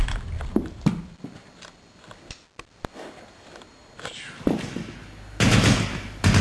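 Gunfire-like noise: a few scattered sharp cracks, then two longer rattling bursts near the end.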